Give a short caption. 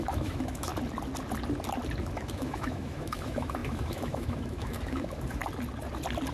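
Water running down a stepped fountain (a 'water stairs' cascade) and rippling across its shallow pool: a steady pouring rush dotted with many small splashes and drips.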